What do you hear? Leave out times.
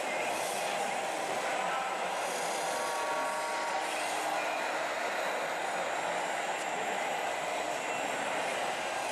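Steady whirring hiss of an RC scale hydraulic excavator's hydraulic pump running as the machine works its boom and bucket.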